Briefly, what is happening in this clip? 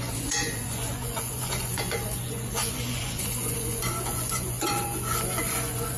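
Metal spatula scraping and clinking against a cast-iron skillet as it works under frying eggs, over a faint steady sizzle.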